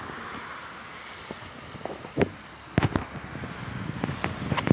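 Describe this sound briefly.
Road traffic noise that swells and fades, like a car driving past.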